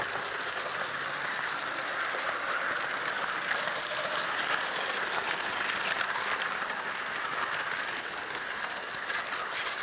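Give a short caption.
Model trains running on the layout: the steady whirr and rumble of small electric motors and metal wheels on the track, heard close up from on board, with a few sharp clicks along the way.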